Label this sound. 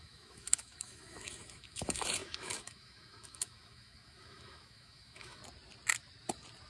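handling noise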